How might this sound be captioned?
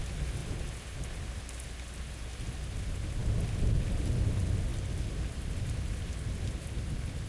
Thunder, distant cracking and rolling, light rain, wind, Toronto. Roof mounted CS-10EM mics.